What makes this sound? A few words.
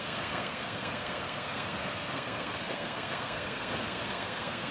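waterfall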